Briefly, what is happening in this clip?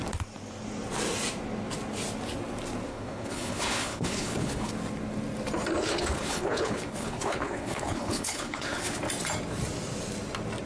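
Scattered metallic clinks, knocks and rattles of a steel floor jack and hand tools being handled, over a steady low hum.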